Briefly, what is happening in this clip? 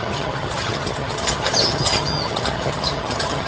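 Thin plastic jewelry packets crinkling and rustling as hands handle and unwrap them.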